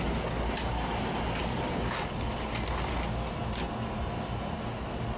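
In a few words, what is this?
machine rumble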